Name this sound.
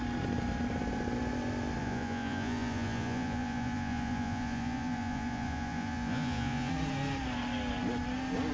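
drone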